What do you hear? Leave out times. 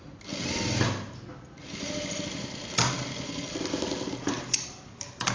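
Industrial single-needle lockstitch sewing machine stitching in three short runs, starting and stopping as the fabric is guided.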